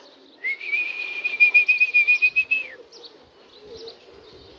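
A trilling whistle held on one note for about two seconds, starting about half a second in and falling away at the end.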